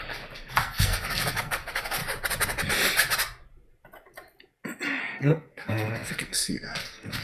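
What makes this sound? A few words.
paintbrush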